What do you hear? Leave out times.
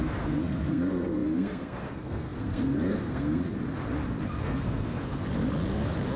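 KTM 350 XC-F four-stroke dirt bike engine ridden hard, its pitch rising and falling constantly with throttle and gear changes, picked up by a helmet-mounted camera.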